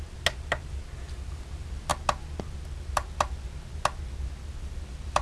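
Plastic buttons on a clock-radio speaker dock being pressed, giving a series of short sharp clicks, several in quick pairs, over a steady low hum.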